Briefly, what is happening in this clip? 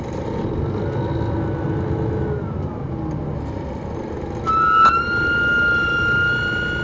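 On-board sound of an MCI D4000 coach's Detroit Diesel Series 60 engine and Allison B500 automatic transmission driving, the engine pitch rising and falling several times as the bus speeds up and slows.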